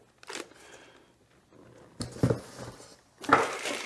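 Rustling and crinkling of packing material and cardboard as parts are handled in a box, in a few short bursts.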